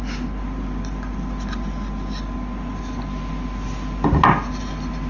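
Wooden box lid set down on a wooden table with a single short knock about four seconds in, over a steady low hum.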